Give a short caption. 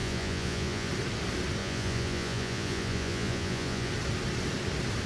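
Steady, even hiss of room background noise and recording hiss in a lecture room, with no distinct sounds standing out.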